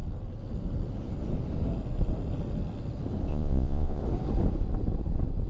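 Wind buffeting the microphone of a moving motorcycle, a steady low rumble of wind and road noise.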